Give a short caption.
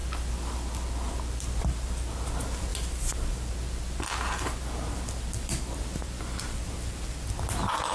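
Small plastic LEGO pieces being handled and pressed together: scattered light clicks and taps.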